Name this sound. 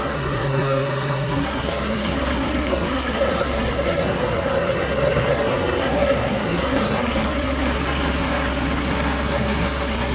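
milling machine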